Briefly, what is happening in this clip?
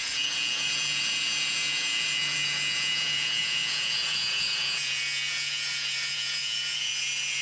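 Electric angle grinder running steadily while grinding paint and rust off the steel of tractor loader attachments down to bare metal, a spot for the welding ground clamp. Its steady motor whine sits under the hiss of the disc on the steel, and the tone shifts abruptly a few times.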